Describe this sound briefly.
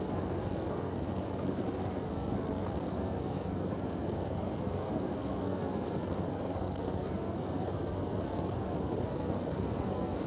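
Jabiru six-cylinder air-cooled direct-drive engine of a Zenith STOL CH 750 light aircraft running steadily in flight, its engine and propeller drone mixed with rushing airflow noise.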